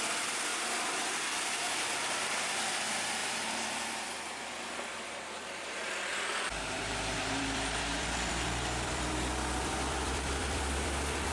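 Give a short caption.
Diesel trucks passing one after another, their engine and tyre noise rising and falling.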